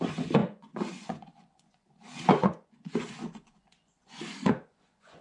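Small wooden drawer and its loose inserts in a wooden machinist tool chest being handled: short bursts of wooden knocks and scraping, about five of them with pauses between.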